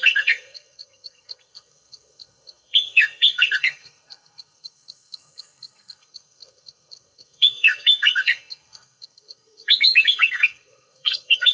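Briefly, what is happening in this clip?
Caged decoy songbird calling.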